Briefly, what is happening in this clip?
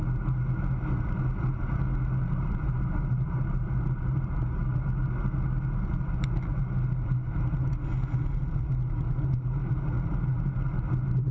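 Steady wind rush and low rumble on the microphone of a camera mounted on a road bike's handlebars, with the bike racing at about 24 mph.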